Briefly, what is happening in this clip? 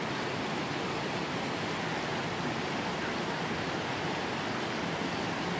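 Mountain stream rushing over and around boulders in small cascades.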